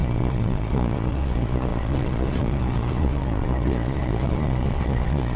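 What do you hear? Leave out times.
Heavy-duty tow truck's diesel engine running steadily under load.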